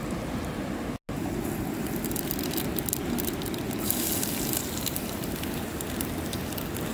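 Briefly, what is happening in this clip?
Oil sizzling and frying in an open pressure cooker on a camping gas stove, the first step of cooking dal.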